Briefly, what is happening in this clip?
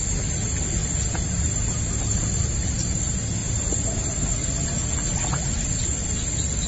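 Steady high-pitched insect chorus, cricket-like, over a low steady rumble of the riverside.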